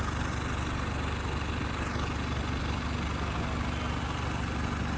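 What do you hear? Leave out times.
An engine idling steadily, a low hum with a constant pitch.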